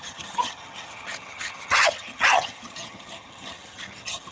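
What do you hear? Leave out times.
A Staffordshire Bull Terrier playing with a big hard plastic ball: a steady run of knocks and clatter from the ball.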